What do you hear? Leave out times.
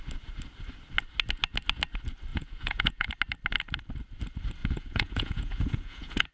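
A GoPro strapped to a running beagle jolts with every stride: a rapid, uneven run of heavy low thuds and rumble, with sharp clicks and rattles from the camera and its mount.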